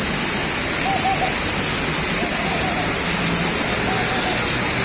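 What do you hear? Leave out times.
Steady outdoor park ambience: an even rushing hiss.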